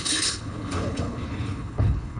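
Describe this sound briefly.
Kitchen handling noises as ingredient containers are moved about on a countertop: light clatters and knocks.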